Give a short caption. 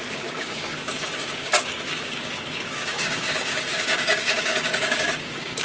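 Faucet running scalding hot water into a sink, splashing over a Bakelite radio cabinet that is held and turned under the stream, with a couple of light knocks.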